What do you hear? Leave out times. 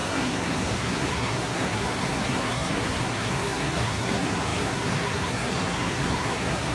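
River water spilling over a low dam and churning through the whitewater below it, a steady unbroken rush.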